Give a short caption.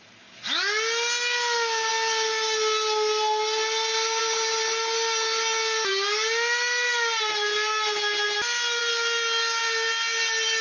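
DeWalt angle grinder with a brush wheel scouring rust off sheet steel, running with a steady whine.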